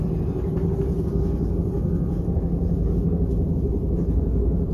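Steady low rumble of an ICE high-speed train running, heard from inside the passenger carriage, with a faint steady hum in it.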